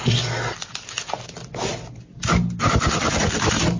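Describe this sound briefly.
A run of chopped-together food-prep sounds. Stiff banana leaves crackle as they are handled, and a knife knocks through rolled leaf strips on a wooden board.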